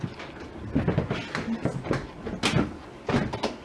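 An office door opening and a person walking in: a scatter of clicks, knocks and footsteps with clothing rustle, from about half a second in.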